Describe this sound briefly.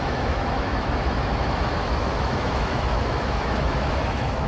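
Steady low rumble of distant trains moving slowly through a rail yard, with no single event standing out.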